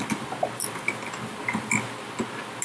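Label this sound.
tap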